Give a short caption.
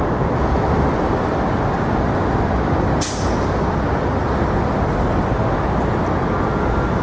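Steady city street traffic noise from passing cars and trucks.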